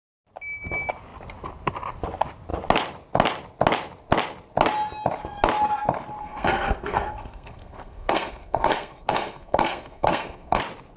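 A shot timer's start beep, then a dozen or so pistol shots fired in two strings at about two a second, with a pause of a couple of seconds between them as the shooter changes portals. Steel poppers ring for a second or two after being hit.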